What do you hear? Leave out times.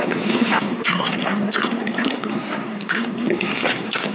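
Close-miked chewing and mouth sounds of a man eating rice noodles, with scattered short clicks of a fork against the plate as he twirls more noodles.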